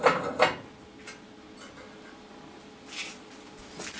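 Three quick metallic clanks as the steel plunger of a homemade texturing tool is worked by hand against its steel base, then a couple of fainter knocks near the end.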